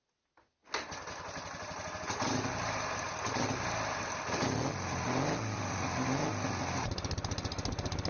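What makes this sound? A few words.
motorcycle engine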